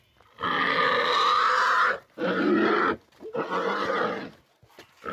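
A pig squealing loudly in three long cries, then a few shorter, weaker ones near the end, in distress as it is pushed and lifted by hand.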